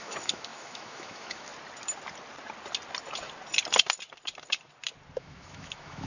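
Wind blowing through conifer trees as a steady rush, with scattered sharp clicks and light jingling, most of them in a cluster about three and a half seconds in.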